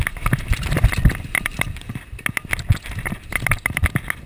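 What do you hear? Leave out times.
Downhill mountain bike clattering down a rough dirt trail: a constant irregular run of sharp knocks and rattles from the bike over bumps, over a low rumble.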